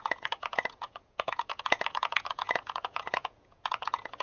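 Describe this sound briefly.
Continuous typing on a custom mechanical keyboard: lubed Gateron Yellow linear switches on a KBD75 with an aluminium plate and Maxkey SA keycaps.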